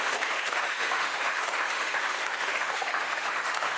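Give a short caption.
Audience applauding, dense steady clapping.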